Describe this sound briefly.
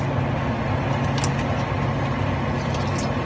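Lightly fried koi fish being laid by hand into a pan of hot gravy, with a handful of sharp clicks and taps of fish against the pan, over a steady low hum.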